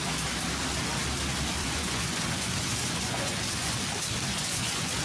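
Steady, even hiss of outdoor background noise, with a faint tick about three and a half seconds in.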